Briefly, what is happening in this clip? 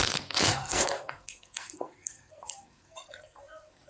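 Handling noise from the recording phone being moved and adjusted.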